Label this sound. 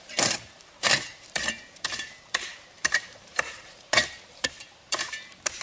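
chopping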